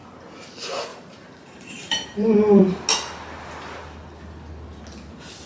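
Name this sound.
utensils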